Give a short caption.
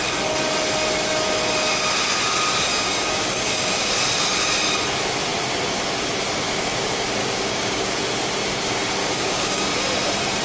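Freedom Machine Tool Patriot CNC router running: a steady hum, with whines that shift in pitch several times as the spindle and gantry move, and a few louder swells of hiss.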